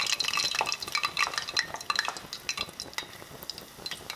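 Batter-coated fish nuggets frying in a small saucepan of hot canola oil, sizzling with a dense, uneven run of crackles and sharp pops.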